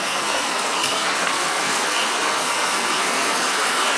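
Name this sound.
stream water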